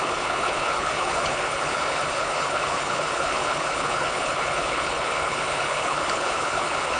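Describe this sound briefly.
Heat gun running steadily, its fan giving an even blowing hiss with a faint low hum, while it shrinks clear heat-shrink tubing onto a cable lead.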